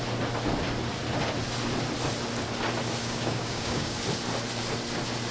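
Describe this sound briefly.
Outboard motor pushing a Stabicraft 1850 Fisher boat under way, running at a steady pitch, with water rushing past the hull and wind buffeting the microphone.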